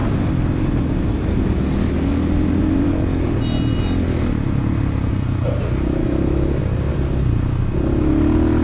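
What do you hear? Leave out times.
Dirt bike engine running steadily at moderate revs while ridden along in one gear, its pitch rising and falling a little with the throttle, mixed with riding noise.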